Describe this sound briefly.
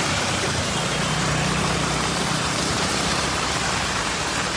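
Steady rush of heavy rain and road traffic beside a flooded city road.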